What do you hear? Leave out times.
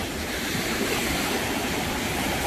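Ocean surf breaking and washing up a sandy beach.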